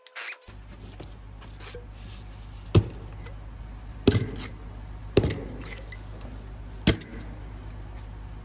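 Hard metal engine parts being handled: several sharp clinks and knocks with a short metallic ring, spread over a few seconds above a steady low hum.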